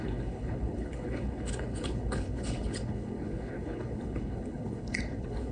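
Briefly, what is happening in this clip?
A person chewing and eating french fries, with soft mouth sounds and scattered short clicks.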